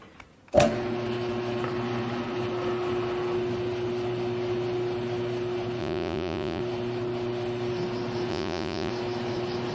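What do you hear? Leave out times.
A couple of light clicks.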